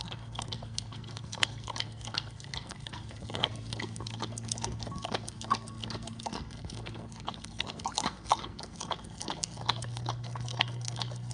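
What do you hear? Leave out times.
A dog lapping a babyccino (frothed milk) from a ceramic bowl: a steady stream of quick, wet laps and licks, with a low steady hum underneath.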